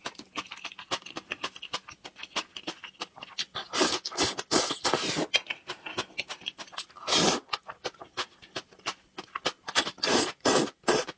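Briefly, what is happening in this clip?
Close-miked eating of saucy stir-fried noodles: several long slurps of noodle strands, with quick wet smacking and chewing clicks in between.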